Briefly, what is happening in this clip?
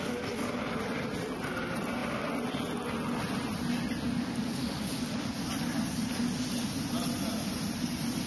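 Metro station ambience: a steady low rumble and hum, with passengers' voices mixed in.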